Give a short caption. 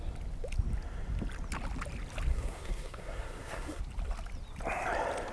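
Wind rumbling on the microphone over small splashes of water at the shore.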